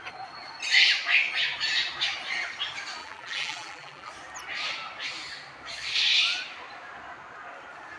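Newborn macaque crying in distress: a run of shrill, harsh cries starting about half a second in and repeating for about six seconds, with one longer cry near the end.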